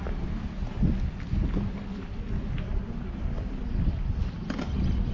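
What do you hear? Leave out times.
Outdoor walking ambience: a constant low rumble, people's voices, and footsteps on pavement.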